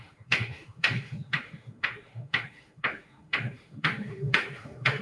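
Chalk on a blackboard, drawing small circles in short strokes: a steady series of quick scratchy taps, about two a second.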